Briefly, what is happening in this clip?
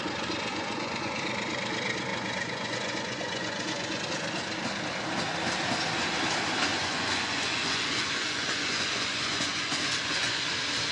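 Electroputere LDE2100 (060-DA) diesel-electric locomotive's Sulzer engine running under power as it hauls a passenger train, getting steadily louder as it comes closer.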